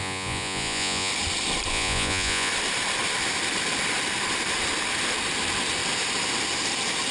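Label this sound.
river rapid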